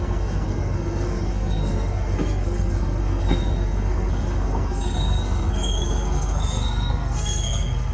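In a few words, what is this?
crossing bell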